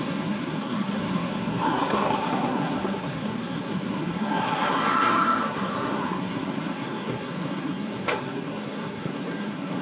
Grange Beg, Co. Tipperary, Ireland - Gate Swiss Cottage
Sounding Lines
by artists Claire Halpin and Maree Hensey